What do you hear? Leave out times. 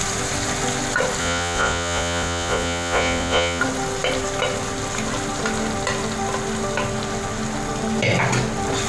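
Saag sizzling as it fries in a steel kadhai of ghee-fried tomato-onion masala, stirred with a wooden spatula. Scattered sharp clicks of the spatula against the pan.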